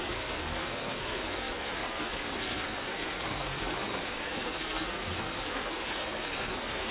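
Water from a small artificial rock waterfall splashing steadily into a shallow garden pond basin.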